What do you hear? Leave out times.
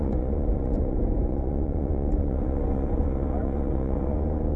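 A small engine on the bowfishing boat running steadily at an unchanging speed, with a few sharp clicks now and then.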